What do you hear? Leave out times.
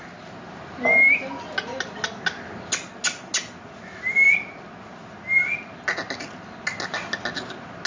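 Indian ringneck parakeet giving three short, rising whistled calls, amid scattered sharp clicks.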